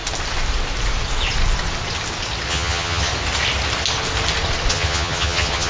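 Steady rain: a constant hiss dotted with many sharp ticks of single drops, over a low rumble.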